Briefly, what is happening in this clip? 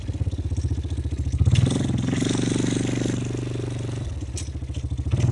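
ATV engine running as the quad is ridden over a rough dirt trail, with scattered knocks and scrapes along the way.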